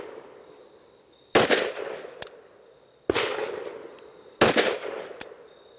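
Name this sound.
pistol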